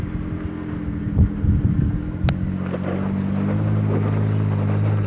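Jeep Wrangler JK Unlimited's engine running under load at low speed as it crawls up a rock ledge, steady in pitch and growing louder about halfway through. A short knock comes about one and a half seconds in.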